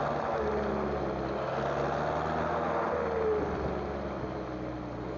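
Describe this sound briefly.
John Deere 5820 tractor's diesel engine running under way, its pitch dropping and climbing again several times, with a thin high whine above it.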